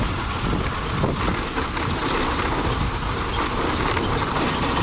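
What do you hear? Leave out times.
Motorcycle riding along a gravel road: steady engine and tyre rumble mixed with wind on the microphone, with scattered small clicks of gravel.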